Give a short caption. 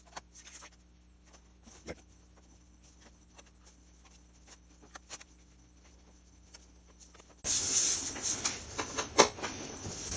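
Small screwdriver and screws on a MacBook Pro's aluminium bottom cover.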